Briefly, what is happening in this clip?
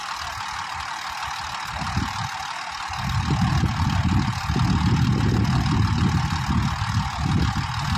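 Diesel farm tractor engine running steadily with a forage wagon in tow.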